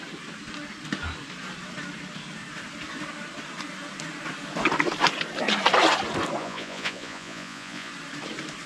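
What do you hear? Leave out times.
Wet mud and water being handled by hand as tiger prawns are picked out: squelching and sloshing over a steady background hiss.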